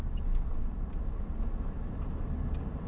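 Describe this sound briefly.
Vehicle heard from inside its cabin, driving slowly: a steady low engine and tyre rumble with a few sharp rattles and knocks.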